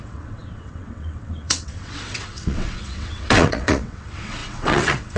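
A sharp click about one and a half seconds in, then a run of knocks and bumps of handling on the grooming table, the loudest a little past the middle, over a low steady hum.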